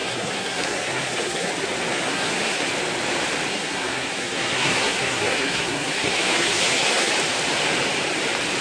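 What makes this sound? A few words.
rain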